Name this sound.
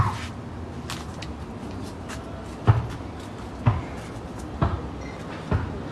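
footsteps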